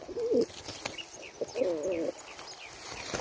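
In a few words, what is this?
pigeon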